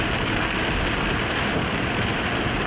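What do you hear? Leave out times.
Car driving on a wet road in the rain at about 30 mph, heard from inside the cabin: a steady hiss of tyres on wet pavement and rain on the windshield.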